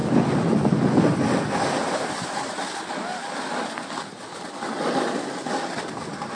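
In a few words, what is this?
snow sliding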